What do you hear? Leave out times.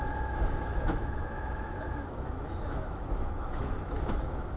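Interior of a Volvo B7TL double-decker bus on the move: steady diesel engine and road rumble, with sharp rattles and knocks from the body and fittings.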